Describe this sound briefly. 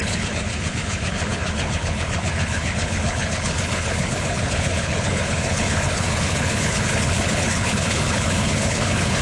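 Twin ALCO WDM-3D diesel locomotives chugging hard under power as an express train approaches, the deep engine beat growing steadily louder along with wheel and rail noise.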